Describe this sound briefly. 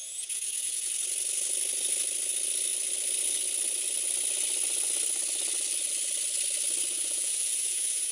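Stuart Twin Launch twin-cylinder model steam engine running on compressed air: a steady hiss of exhausting air over a fast, fine clatter of the running gear.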